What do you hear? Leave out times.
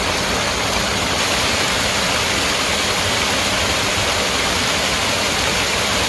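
Small stream waterfall pouring over a rock ledge into a pool: a steady rush and splash of falling water.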